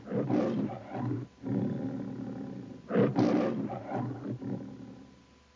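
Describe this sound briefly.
The MGM lion's recorded roar from the Metro-Goldwyn-Mayer logo: two roars, each a run of short loud pulses.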